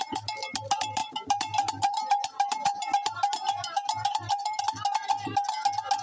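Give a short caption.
A metal bell struck or shaken rapidly and without pause, its ring steady throughout, with low regular thuds and voices singing along beneath it.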